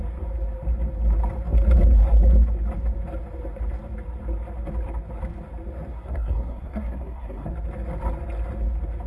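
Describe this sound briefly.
Wind buffeting the microphone and water rushing along the hulls of a Nacra F18 racing catamaran sailing fast under gennaker, with a faint steady hum underneath.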